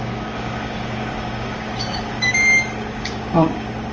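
A countertop air-fryer oven's timer beeping about two seconds in, a short beep and then a longer one, signalling that the cooking cycle has ended and the potatoes are done.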